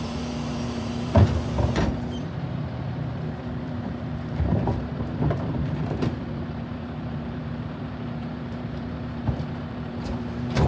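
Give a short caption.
Rear-loader garbage truck's diesel engine idling steadily, with scattered bangs and clanks as carts are tipped and cardboard is thrown into the hopper.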